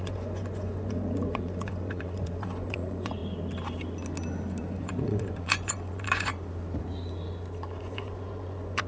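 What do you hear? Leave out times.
Small metal chainsaw parts clicking and clinking as they are handled and fitted onto the clutch side of the saw.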